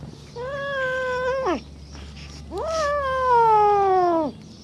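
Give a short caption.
Siamese kittens yowling over a piece of fish as they eat: a string of long, wavering, drawn-out yowls one after another, the food-guarding warning of cats that won't share their meal.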